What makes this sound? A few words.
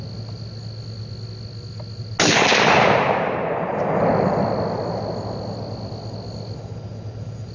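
rifle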